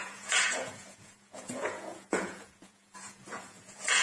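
A 3D-printed plastic foldable foot on a laser engraver's aluminium frame being swung and snapped into position by hand. Three sharp clicks about two seconds apart, with softer rubbing and handling sounds between them.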